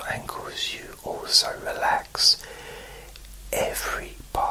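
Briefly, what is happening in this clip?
A man whispering close to the microphone, in short phrases with pauses between them.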